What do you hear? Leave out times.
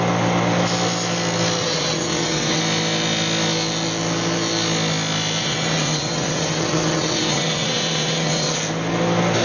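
Bench buffer running steadily with a motor hum, steel pliers pressed against its spinning cloth buffing wheel charged with tripoli compound.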